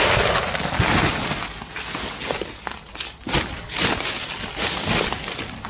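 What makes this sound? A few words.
pop-up tent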